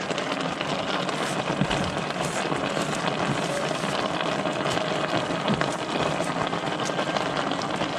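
A pot of coconut-milk broth simmering on the stove: a steady, crackly bubbling, with soft rustles as handfuls of malunggay (moringa) leaves are dropped in.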